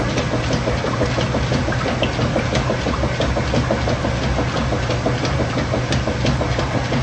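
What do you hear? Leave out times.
Kenmore Ultra Fabric Care top-load washing machine running through its cycle: a steady motor hum with hiss and scattered small clicks.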